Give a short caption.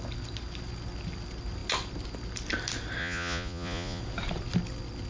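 Crab being eaten close to the microphone: the shell is cracked and picked apart, with chewing between.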